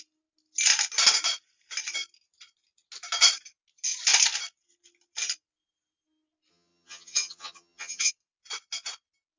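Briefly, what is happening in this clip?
Thin metal shoe-rack tubes clinking and rattling against one another as they are handled and sorted, with the rack's plastic brackets knocking.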